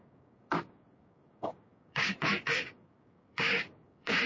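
Chalk scratching on a blackboard as words are written: about eight short strokes, some in quick runs of two or three, with short silent gaps between them.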